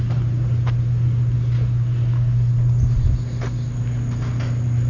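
A steady low hum runs throughout, with a thin, steady high-pitched insect drone above it, like crickets or cicadas. A few light ticks, likely footsteps on concrete, come through.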